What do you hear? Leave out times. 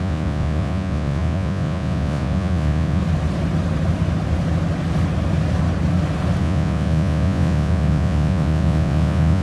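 Motorboat engines running at low speed as fishing boats pass through a canal: a steady low drone that grows steadily louder as the nearest boat approaches.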